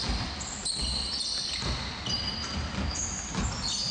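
Basketball dribbled on a hardwood court, a series of low thumps, with sneakers squeaking on the floor many times at different pitches, in a large sports hall.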